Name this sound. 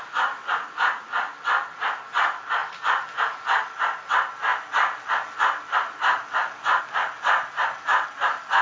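model locomotive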